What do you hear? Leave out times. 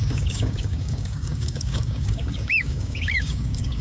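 Ducklings peeping in short, high calls around a Muscovy hen in the nest.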